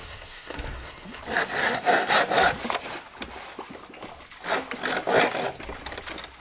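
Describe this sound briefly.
Hand saw cutting through bamboo with quick, even back-and-forth strokes, in several bouts separated by short pauses.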